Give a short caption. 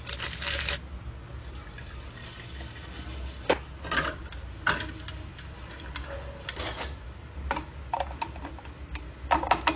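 Thick Japanese curry sauce poured over rice, a low steady pouring sound.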